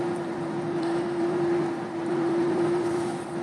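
Doosan DL420 wheel loader running, with its cab overpressure unit, in a dusty shed: a steady machine drone carrying a strong constant whine.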